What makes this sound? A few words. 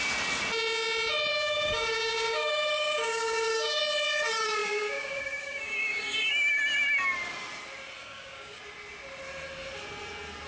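siren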